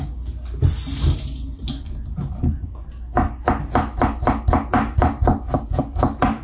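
Kitchen knife chopping watermelon rind into thin slices on a plastic cutting board: quick, even strokes about five a second, starting about three seconds in. A brief hiss comes about half a second in.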